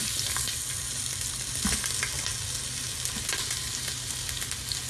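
Sliced onion dropping into hot avocado oil in an Instant Pot's stainless steel inner pot on the sauté setting: a thump as it lands, then steady sizzling with scattered crackles.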